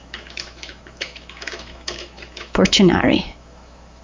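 Typing on a computer keyboard: a quick run of light key clicks for the first two and a half seconds, with a short burst of voice about three seconds in.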